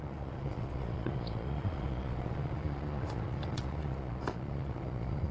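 A steady low rumble from the stove and the boiling pot, with a few light clicks as a plastic ladle stirs coconut-milk banana kolak in a clay pot.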